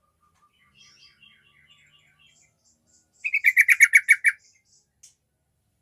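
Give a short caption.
Yellow-vented bulbul (trucukan) calling.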